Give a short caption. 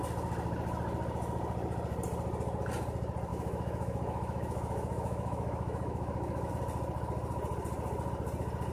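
Ranch King garden tractor's freshly swapped engine on a cold start.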